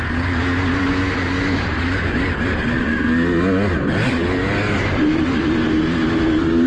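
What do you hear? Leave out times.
Honda CR250R two-stroke single-cylinder dirt bike engine being ridden hard, revving up and dropping back over and over as the throttle is worked and the gears change.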